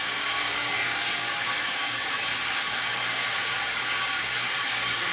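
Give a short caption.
Haas EC-400PP horizontal machining center running, with a loud steady high hiss and a low electric motor hum that comes and goes as the rotary pallet turns.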